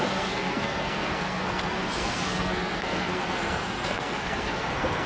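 Steady rain falling on forest leaves and a wet boardwalk: a dense, even hiss with scattered small ticks of drops, over a faint low hum.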